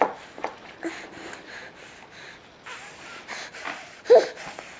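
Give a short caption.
A baby's snuffly breathing, snorts and mouth noises close to the microphone, with a short vocal sound.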